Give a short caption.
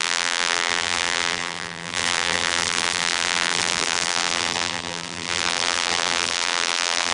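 Hurricane wind gusting.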